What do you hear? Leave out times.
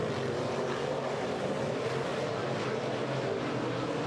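Several dirt modified race cars' V8 engines running together as the cars circle a dirt oval, their pitch rising and falling as they go around the turns.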